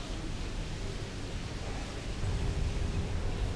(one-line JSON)
{"title": "Perugia, Italy - quite recording in via dell'indipendenza", "date": "2014-05-23 13:03:00", "latitude": "43.11", "longitude": "12.39", "altitude": "462", "timezone": "Europe/Rome"}